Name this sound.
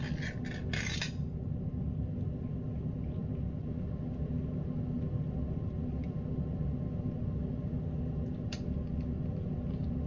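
food can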